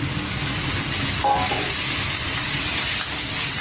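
Deep-fried tofu cubes tipped from a steel bowl into a hot wok and stir-fried, a steady sizzle of oil with scraping from a metal ladle, and a brief metal clink about one and a half seconds in.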